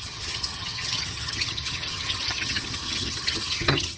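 Kitchen faucet running into a stainless steel sink while hands are rinsed under the stream, with a short knock near the end.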